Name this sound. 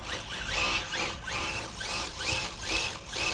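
RC car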